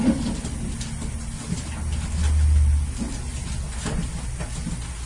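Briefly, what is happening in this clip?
Scattered knocks, clicks and scrapes of a glass reptile tank and its lid being handled and opened.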